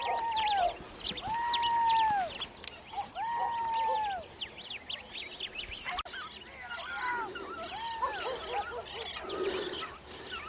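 Beagle hounds baying on a scent trail, the sign that the pack is working a rabbit or hare. At first there is a regular run of long, arched howls about every second and a half, and in the second half come shorter, overlapping cries from more than one dog.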